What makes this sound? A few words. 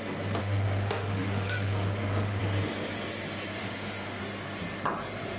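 knocks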